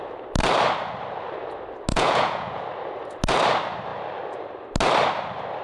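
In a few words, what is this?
pistol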